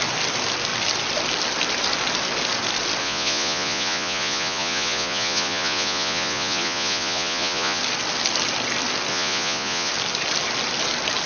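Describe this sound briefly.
Steady heavy rain: an even hiss of rainfall.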